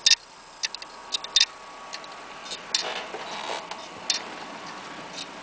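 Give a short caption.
Failing laptop hard drive clicking, the 'click of death', in uneven runs of sharp clicks. This is the sign of a dead drive that the computer will not read or detect.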